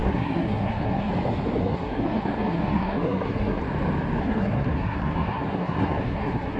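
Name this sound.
wind noise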